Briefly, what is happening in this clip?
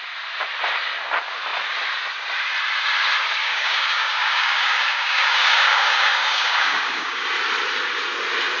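Boeing 777-200ER's GE90 jet engines running as the airliner rolls out on the runway after landing.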